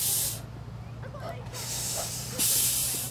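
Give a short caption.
Miniature GCR 8K-class 2-8-0 steam locomotive starting away with its train.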